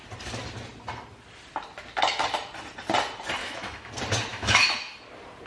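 Cutlery and kitchenware clattering and clinking as someone rummages for a knife, in irregular knocks that are loudest between about two and five seconds in.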